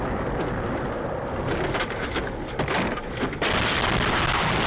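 Loud, steady rushing noise of a car on the move, picked up by its dashcam microphone, with a shift in tone about three and a half seconds in.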